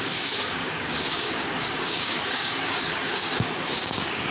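Footsteps and clothing rustle from someone walking with a handheld phone, a rhythmic rubbing hiss about once or twice a second, with two sharp knocks near the end.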